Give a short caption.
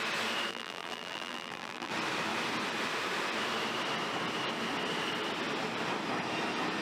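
New York City subway train running in the underground station: a loud, steady rumble of steel wheels on rail with clickety-clack, and a few brief high squeals or whines.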